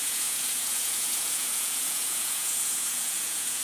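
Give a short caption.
Steady sizzling of chicken wings, sliced onion and green pepper frying in hot oil in a frying pan.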